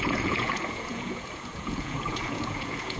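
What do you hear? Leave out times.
Scuba regulator breathing: a hissing inhale through the demand valve.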